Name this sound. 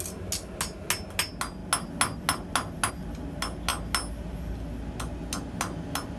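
hammer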